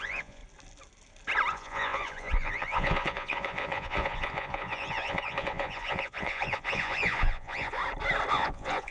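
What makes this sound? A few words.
water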